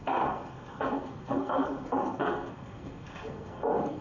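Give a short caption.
A ladder being moved and set up: a series of irregular knocks and clunks.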